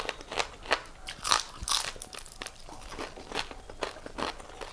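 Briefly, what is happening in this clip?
Close-miked chewing of mouthfuls of rice and vegetable curry eaten by hand, with many short crisp crunches and wet mouth clicks.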